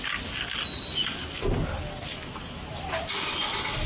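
Hands working potting soil and setting a plant into a cement planter: faint rustles and crunches of soil and leaves, with one dull thump a little under two seconds in.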